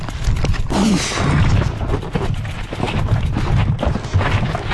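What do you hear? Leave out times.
Heavily loaded gravel bike clattering over rocks on a rough boulder-field trail: irregular knocks and rattles from the tyres, frame and packed bags.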